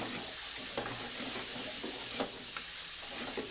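Shrimp, chicken and shiitake mushrooms frying in seasoning sauce in a stone-coated non-stick wok over high heat, sizzling with a steady hiss, while a wooden spatula stirs and scrapes the pan in quick short strokes.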